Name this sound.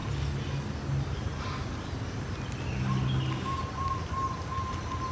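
bird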